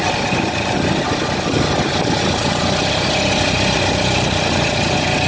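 Tuk-tuk's small engine running steadily as it rolls along, heard from inside its open passenger cab.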